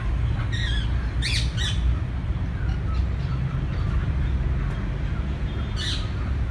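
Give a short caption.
Many caged birds in a zoo aviary calling.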